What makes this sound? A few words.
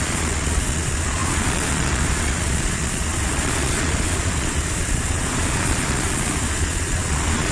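rowing machine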